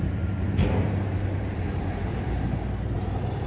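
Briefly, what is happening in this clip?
Caterpillar 993K wheel loader's diesel engine running under load, its pitch rising and falling as it pushes marble blocks with a block-handling fork.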